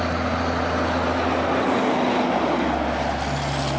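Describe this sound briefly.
Diesel road train with three side-tipper trailers approaching and passing.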